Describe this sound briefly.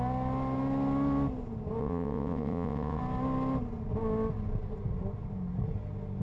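Caterham R500's four-cylinder engine at full race throttle, heard from its open cockpit.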